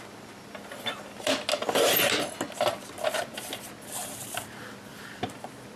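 White cardstock being slid and positioned on a Fiskars paper trimmer: a sharp click about a second in, a short paper rustle, a few light taps, and a brief soft hiss of paper sliding a little after the middle.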